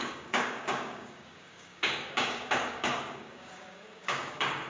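A hammer striking the wooden batten framing of a wall, about ten sharp blows in three quick runs of three or four, with short pauses between the runs.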